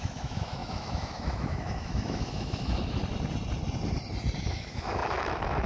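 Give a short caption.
Steam jetting from a fumarole vent with a rushing hiss, under heavy wind buffeting on the microphone.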